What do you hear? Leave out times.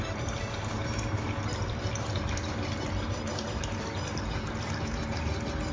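Water from an aquarium filter's return pipe pouring steadily into a shallow fish tub and splashing at the surface, with a low steady hum underneath.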